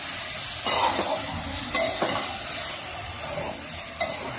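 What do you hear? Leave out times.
Fish steaks frying in oily onion-tomato masala in a metal pan, sizzling steadily, while a metal spatula turns them over, with scattered scrapes and taps of the spatula against the pan.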